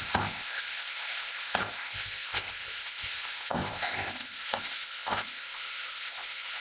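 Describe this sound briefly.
Onion-tomato masala frying in oil in a non-stick karahi, sizzling with a steady hiss, while a metal slotted spoon stirs and scrapes it against the pan in irregular strokes. The masala is being fried until the tomatoes soften and the oil starts to separate.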